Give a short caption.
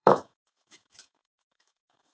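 White adhesive tape pulled off its roll and torn, rustling as it is wrapped around the bundled flower stems.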